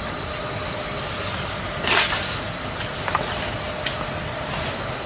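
Steady, high-pitched chorus of forest insects: two unbroken shrill tones, one higher than the other. A brief rustle comes about two seconds in and a small tick a second later.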